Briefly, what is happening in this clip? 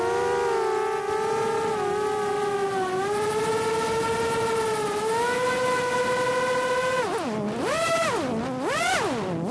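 4-inch FPV quadcopter's brushless motors (HGLRC 1303.5 4500kv) whining in flight, heard through the onboard camera. The pitch holds fairly steady.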